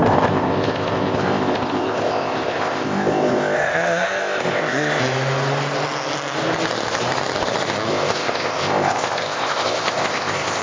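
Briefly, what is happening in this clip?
Rally car engines revving hard through the gears as the cars pass, the pitch climbing and dropping at each shift. First comes a Ford Fiesta Rally4's three-cylinder turbo engine.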